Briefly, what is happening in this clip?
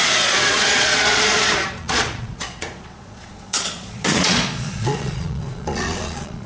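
Cordless drill running into the wooden upright of a boat dolly.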